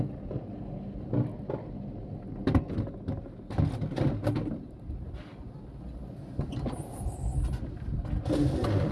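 Alpine coaster sled being hauled up its tubular metal rail track, its wheels running on the rails with irregular clacks and knocks throughout.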